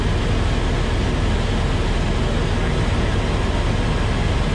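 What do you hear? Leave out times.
Helicopter in flight heard from inside the cabin: loud, steady rotor and engine noise with a heavy low drone that never lets up.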